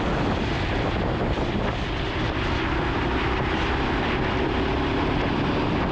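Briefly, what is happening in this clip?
Honda Super Cub C125's single-cylinder four-stroke engine and exhaust while riding.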